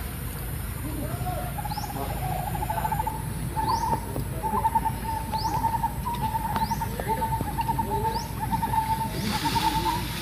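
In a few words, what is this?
bird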